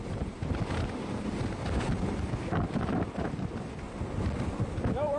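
Strong wind gusting hard against the microphone, a dense rushing noise with the inflow winds of a nearby tornado. Near the end a short, high-pitched wavering vocal whoop cuts in.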